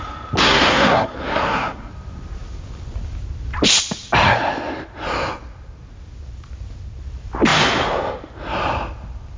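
A man's forceful breaths during barbell back squat reps, coming in about three pairs a few seconds apart.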